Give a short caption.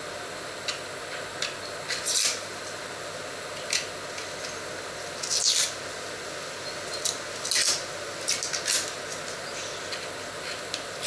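Dry, papery onion skin crackling as it is peeled off an onion by hand with a small knife: irregular short crackles and ticks, over a steady faint hum.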